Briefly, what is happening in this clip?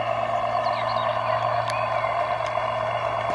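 Steady, unchanging hum of a 1:16 RC model's motor running, with a few faint clicks.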